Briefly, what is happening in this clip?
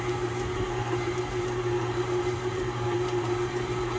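KitchenAid stand mixer running at a steady speed, its motor humming evenly while the beater works a yeast dough in a glass bowl.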